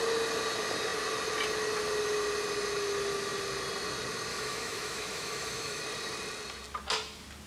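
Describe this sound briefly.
Mechammer MarkII planishing hammer coasting down after the hammering stops.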